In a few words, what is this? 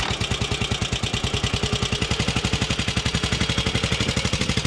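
motorcycle engine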